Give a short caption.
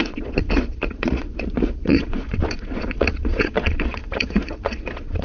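Close-miked chewing and biting of yakgwa, a syrup-soaked Korean honey-fried cookie, topped with vanilla ice cream. Dense, sticky, crunchy mouth sounds run throughout.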